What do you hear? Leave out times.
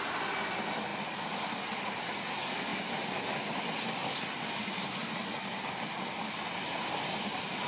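A freight train hauled by a Class 66 diesel locomotive passing close by.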